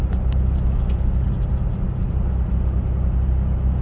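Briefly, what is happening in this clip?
Steady low engine and road drone inside a vehicle's cabin at highway speed.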